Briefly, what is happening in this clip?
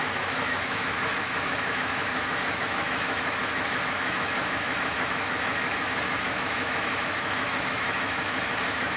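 2011 Yamaha Royal Star Venture's 1,294 cc V4 engine idling steadily, freshly started.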